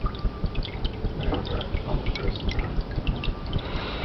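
Water dripping and trickling in an aquarium: a steady run of small, irregular drips and plinks over a low rumble.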